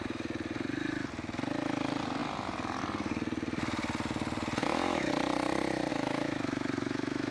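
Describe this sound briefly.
2021 GasGas MC450F single-cylinder four-stroke dirt bike engine running under throttle through soft sand.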